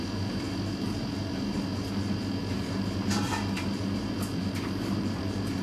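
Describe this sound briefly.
Siemens front-loading washing machine running, its drum turning with a steady hum while the tumbling laundry knocks and clatters against the drum now and then.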